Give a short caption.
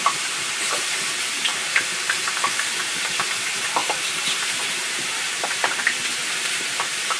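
Small knife cutting a spiral into a raw potato turned on a skewer: scattered, irregular small clicks and crunches over a steady faint hiss.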